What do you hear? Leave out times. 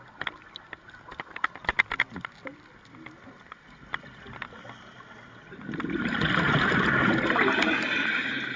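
Scuba diver's exhaled bubbles from the regulator, heard underwater.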